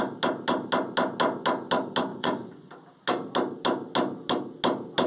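Metal-on-metal hammer strikes at the hub of a tractor trolley wheel during a wheel-bearing change. The strikes come fast and even, about four a second, with a ringing edge, pause briefly about halfway, then resume.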